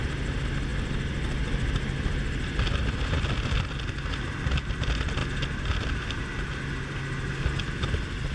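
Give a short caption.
Small helicopter in flight, heard from inside the cabin with the doors off: steady rotor and engine drone mixed with rushing wind through the open doorway.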